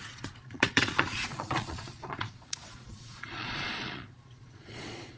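Paper page of a coloring book being turned, with a run of crinkling and crackling, followed by two soft breathy rushes of noise.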